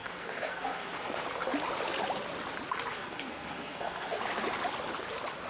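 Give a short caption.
Oars splashing and dripping in floodwater as a small inflatable dinghy is rowed, with a few sharp knocks.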